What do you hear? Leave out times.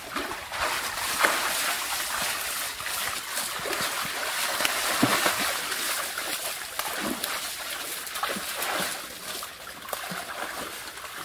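Water splashing and sloshing in a shallow muddy pool as ducks splash about in it, swelling and fading.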